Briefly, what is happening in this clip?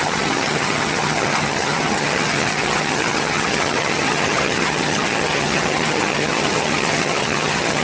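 A shallow mountain stream running over rocks: a steady, even rush of water.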